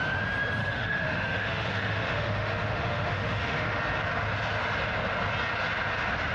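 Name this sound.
airplane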